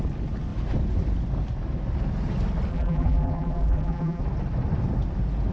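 Steady low rumble of a fishing boat's engine running, mixed with wind buffeting the microphone.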